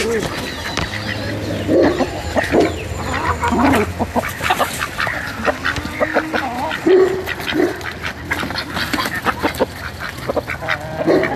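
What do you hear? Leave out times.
Ducks quacking and honking in short calls scattered through, with other poultry calling among them.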